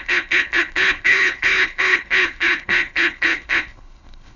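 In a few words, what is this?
duck call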